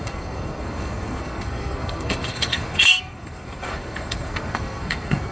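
Metal camp cookware clinking once, sharply, about two and a half seconds in, with a brief ring; a few small clicks and crackles from the wood fire in a folding twig stove come before and after.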